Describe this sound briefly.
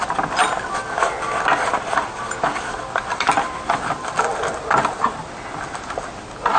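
A spade bit set in a cloth tool roll being handled and pushed into a metal tool chest drawer, with scattered clinks, knocks and rustling.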